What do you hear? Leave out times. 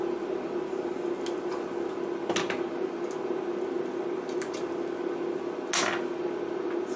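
A few sharp clicks.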